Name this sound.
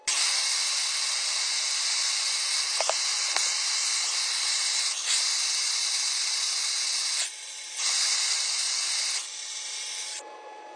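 hiss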